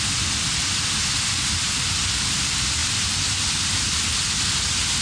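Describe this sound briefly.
Water from a small waterfall rushing and splashing over rocks: a steady, loud hiss.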